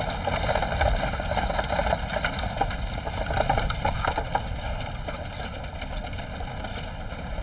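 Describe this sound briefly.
A horse walking with its hooves clip-clopping, as it is led with a cart, over a steady background bed.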